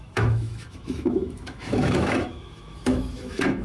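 Loose wooden planks being pulled off a wooden pigeon box and stacked on one another: wood scraping on wood, with three sharp knocks, one about a third of a second in and two close together near the end.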